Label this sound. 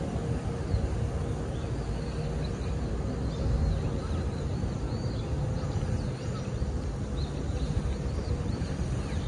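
bird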